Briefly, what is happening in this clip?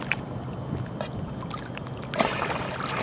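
Water splashing and sloshing as a snorkeler wades and swims in lake water.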